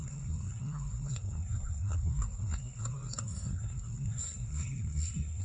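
Macaque chewing and biting a slice of soft yellow fruit: small scattered clicks and smacks of its mouth. Under it runs a steady low rumble and a thin steady high whine.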